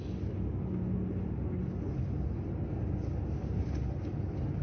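Steady low rumble of a moving coach's engine and road noise, heard from inside the bus.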